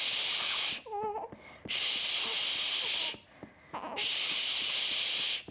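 A woman shushing a fussing newborn to soothe her: three long "shh" sounds of about a second to a second and a half each, with a brief high whimper from the baby after the first.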